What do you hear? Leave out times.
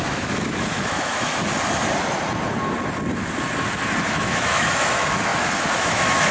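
Alitalia Boeing 777 twin-jet taking off and climbing out, its engines at takeoff thrust producing a loud, steady roar.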